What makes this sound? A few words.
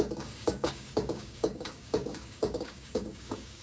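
wok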